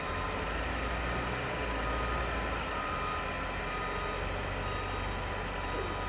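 Dump truck's diesel engine running under load as its hydraulic hoist raises the dump body, the low drone growing stronger about half a second in and then holding steady.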